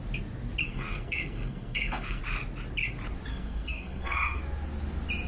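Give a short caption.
Red-whiskered bulbul parents and their fledgling calling back and forth with short, repeated chirps.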